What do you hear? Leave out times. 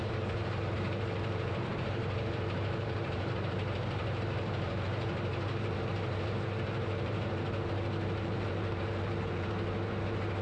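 Massey Ferguson 31 combine harvester running steadily while cutting oats: the engine and the header and threshing machinery make one loud, even drone with a few constant low hums.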